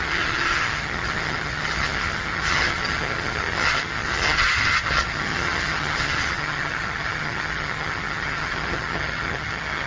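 Steady engine drone with a constant high whine, typical of a fire engine running its pump, under the hiss of a fire hose stream spraying burning debris. The hiss surges louder briefly a few times around the middle.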